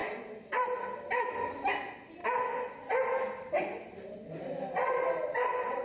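A 17-week-old puppy barking over and over, a steady string of sharp barks at nearly two a second.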